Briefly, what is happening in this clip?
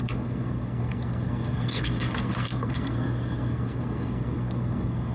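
Hobby knife pressed down along a steel rule, clicking as the blade cuts through the reflective striping sheet without going through its backing.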